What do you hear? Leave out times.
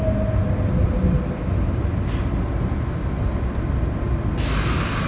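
6 train subway cars on an elevated track, rumbling steadily.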